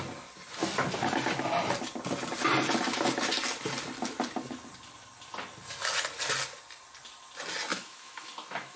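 Light clicks and knocks of small metal tools and parts handled at a workbench, with one sharper knock about two and a half seconds in. The clicks grow sparser and fainter toward the end.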